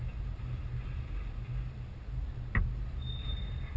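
Freight train of autorack cars rolling past, a steady low rumble. There is a single sharp click a little under three seconds in, and a brief faint high whine just after it.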